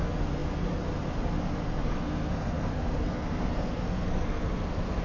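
Bus engine and tyre noise heard from inside the cabin while driving at a steady speed: a constant low drone under an even rushing hiss.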